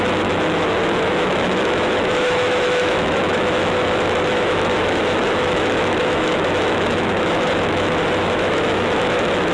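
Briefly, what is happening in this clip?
Bobcat skid steer loader's diesel engine running steadily and loud from inside the cab, with a steady high whine over it while the machine drives.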